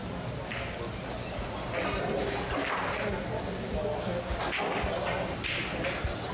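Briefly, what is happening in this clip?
Indistinct murmured voices over a steady hum of room noise in a pool hall.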